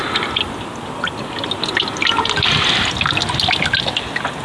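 Engine coolant dripping from the auxiliary coolant heater into a bowl, heard as irregular small drips. The heater hoses are clamped off with mole grips that are not tight enough, so coolant keeps leaking out of the glow-plug port.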